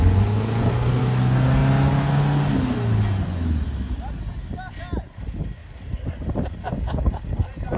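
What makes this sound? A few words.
car engine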